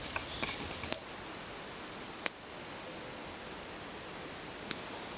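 A smouldering wood campfire giving about five sharp, scattered pops over a steady rustling hiss.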